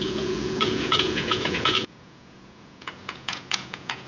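Metal strainer and ladle clanking against a wok over a steady background of wok-burner and frying noise. About one and a half seconds in it cuts off abruptly, and a run of light, sharp clicks follows as a ladle spoons the topping onto a plate.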